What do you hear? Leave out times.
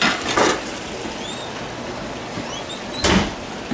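Steady sizzle of food frying in a pan on the stove.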